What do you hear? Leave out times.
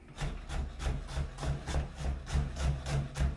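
Chef's knife chopping carrot into small dice on a wooden cutting board.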